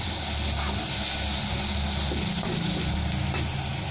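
Chopped tomatoes, onions and green chillies sizzling in oil in a kadai as the spice base for a tadka, stirred with a metal slotted spoon. The spoon clicks against the pan a few times in the second half.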